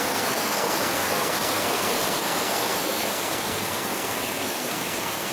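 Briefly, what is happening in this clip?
Mountain stream rushing over rock slabs in small cascades.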